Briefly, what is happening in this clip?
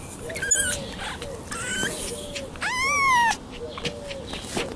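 Outdoor animal calls.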